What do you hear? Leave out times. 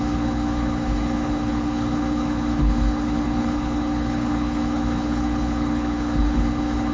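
Steady electrical hum with several fixed tones over a faint hiss, the background noise of the recording setup, broken by a few faint low bumps.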